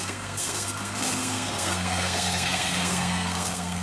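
A motor vehicle engine running with a steady low hum that grows a little louder about two seconds in.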